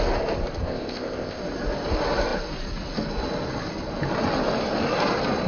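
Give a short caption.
RC scale rock crawlers (a Traxxas TRX-4 Defender and an Axial SCX10 III Jeep) whirring in short throttle bursts as their electric motors drive them over rock.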